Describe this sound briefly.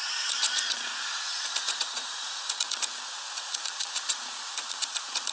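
Great tit pecking at a wooden feeder perch.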